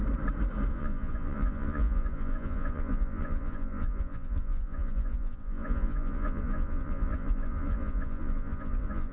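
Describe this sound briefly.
Steady wind and road rumble on a GoPro mounted on a road bike riding at speed along a highway.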